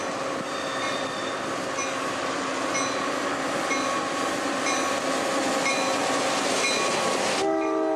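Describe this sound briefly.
Caltrain F40PH diesel locomotive and its gallery cars approaching and passing, a steady engine and wheel rumble that grows louder.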